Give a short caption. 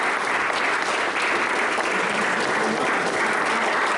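Sustained applause from a group of people clapping their hands, steady and unbroken.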